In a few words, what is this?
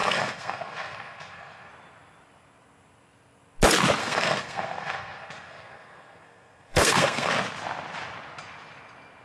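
rifle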